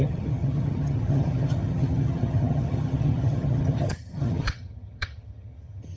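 Steady low hum and hiss of shop background noise, then three sharp clicks over about a second as the hum drops away to near silence.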